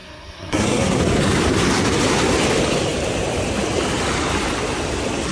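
Sea waves washing on the shore, with wind on the microphone. The sound comes in suddenly less than a second in, swells about two seconds in, then holds steady.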